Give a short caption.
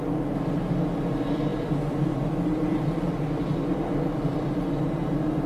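Steady low drone of ship engines, with a couple of constant humming tones over an even rush of noise.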